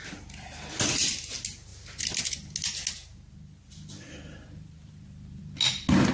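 Metal hand tools clinking and clattering against metal. There is a burst of clinks about a second in, a few sharp clicks at two to three seconds, and a louder knock and clatter near the end.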